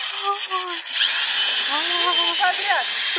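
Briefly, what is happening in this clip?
Power drill driving into wood, its motor whining at speed.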